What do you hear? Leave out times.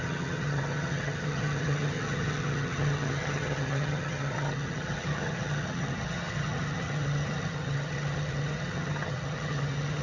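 Engine and pusher propeller of an amphibious ultralight trike running steadily in flight.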